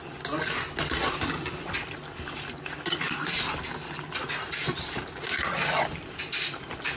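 Metal spoon scraping and clinking against an aluminium pot while stirring chunks of cauliflower and pumpkin, in irregular clatters, the loudest about five seconds in.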